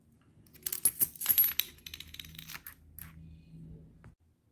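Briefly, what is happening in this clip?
Brazilian real coins clinking against one another and against a wooden floor as a hand slides and gathers them.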